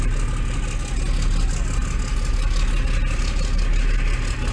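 Boat engine running steadily close by, a loud low rumble with a hiss over it.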